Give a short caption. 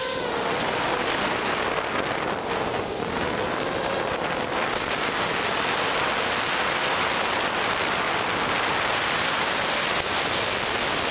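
Mini quadcopter's motors and propellers whining in flight, the pitch dipping and climbing again with the throttle a couple of times, over a steady rush of wind on the onboard camera's microphone.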